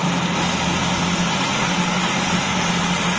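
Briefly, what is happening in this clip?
Kubota combine harvester's diesel engine and machinery running steadily as it cuts standing maize, a constant low hum under an even mechanical noise.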